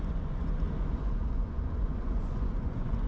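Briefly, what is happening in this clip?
Steady road noise inside a moving car: engine hum and tyres running on a wet street.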